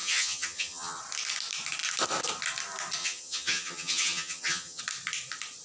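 Panch phoron seeds and dried red chilli pieces spluttering in hot mustard oil in a kadhai: a dense, irregular crackle of sharp pops, the sign that the oil is hot enough for the spices to crackle open.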